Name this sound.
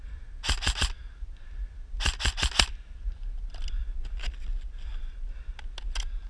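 airsoft gun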